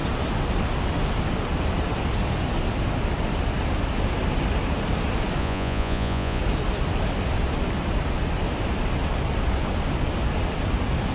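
Floodwater of a swollen river rushing past a bridge: a steady, unbroken rush of water.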